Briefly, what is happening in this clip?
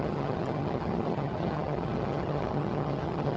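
Steady road noise of a car cruising on an expressway: tyre roar and engine drone heard from inside the car, unchanging throughout.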